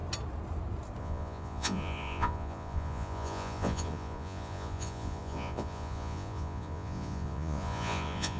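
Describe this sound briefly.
A power tool working on the torque converter bolts through the flexplate of a 4L60E transmission. It gives several short bursts.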